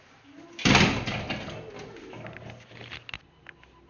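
Steel-framed glass door being pushed shut, closing with one loud bang about half a second in that dies away with a short ringing tail.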